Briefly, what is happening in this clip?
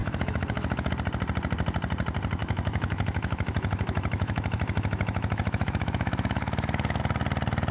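Vikyno RV125-2 single-cylinder diesel engine on a two-wheel hand tractor, running steadily under load as its cage wheels puddle a flooded paddy field.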